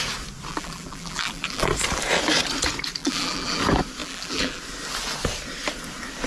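Scuffs and knocks of a climber's boots and hands against rock, with rustling grass; two sharp knocks stand out, about one and a half and about three and a half seconds in.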